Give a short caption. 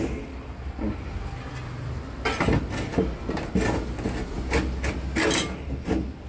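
Irregular clicks and knocks of tools and parts being handled, over a steady low hum.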